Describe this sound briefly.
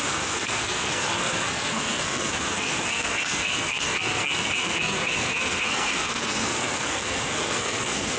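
Floodwater from an overflowing creek rushing steadily over and beside a gravel road.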